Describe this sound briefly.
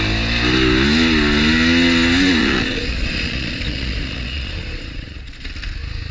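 A TXR250X dirt bike's engine revving hard and easing off over and over as it is ridden through a motocross circuit, heard from a camera mounted on the bike, with rattling from the chassis.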